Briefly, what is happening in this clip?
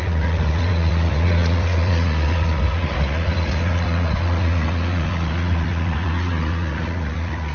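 Vehicle engine running at a steady speed, a low even hum with overtones.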